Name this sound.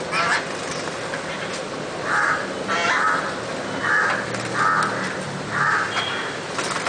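babbler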